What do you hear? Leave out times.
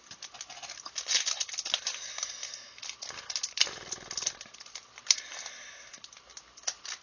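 Packaging crinkling and tearing by hand, with many irregular crackles and clicks as it is handled.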